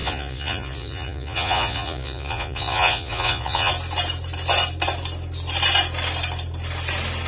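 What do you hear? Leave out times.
Hand chain of a chain hoist rattling and clinking as it is hauled through the block, moving a heavy oak beam.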